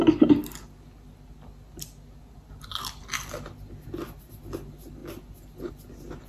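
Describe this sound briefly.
A person biting into and chewing a crisp-coated mozzarella cheese stick.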